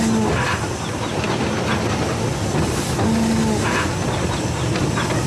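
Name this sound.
farm animal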